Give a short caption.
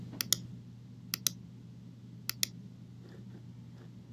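Computer mouse button clicks: four separate pairs of sharp clicks.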